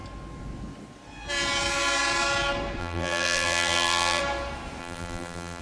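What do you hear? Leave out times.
Diesel locomotive horn, a Leslie RS3L, sounding a series of long and short blasts over the low rumble of the moving train.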